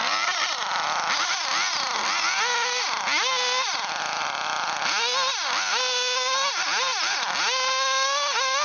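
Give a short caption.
Gas chainsaw running as it cuts into a log, its engine pitch rising and falling over and over as the throttle is worked.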